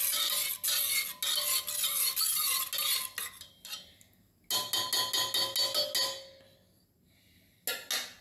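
Metal spatula stirring soup and scraping against an aluminium pot in quick repeated strokes for about four seconds, then stopping. About a second later comes a quick run of about ten ringing metallic taps on the pot, and near the end one short scrape.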